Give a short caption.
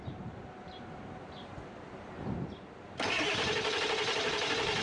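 A 7.3 Powerstroke turbo diesel being started.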